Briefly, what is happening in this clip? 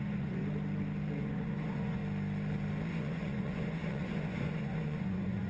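RC airplane's motor and propeller running steadily, close up from the onboard camera.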